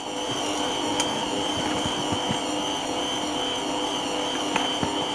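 Electric stand mixer running steadily, its dough hook kneading bread dough in the bowl: an even motor whine with a clear high tone over it.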